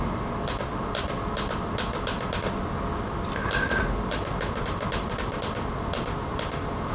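Computer mouse left button clicked over and over, several clicks a second, in three quick bunches with short pauses between: repeated clone-tool clicks in photo-editing software.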